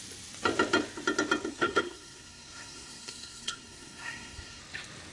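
Butter sizzling as it melts in a hot frying pan. About half a second in, a rapid pulsing sound runs for about a second and a half.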